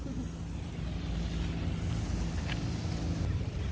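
Street ambience: a steady low rumble of vehicle traffic with a faint constant engine hum, and wind on the microphone.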